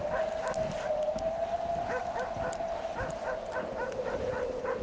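Wind howling as a steady, slightly wavering whistle. Over it comes a rapid series of short yelping calls, several a second through the middle.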